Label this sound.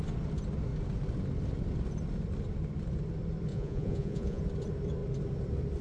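car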